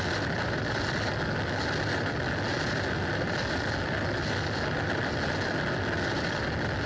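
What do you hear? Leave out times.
Loud, dense drone from a guitar effects pedalboard, heavily distorted and sustained without a break.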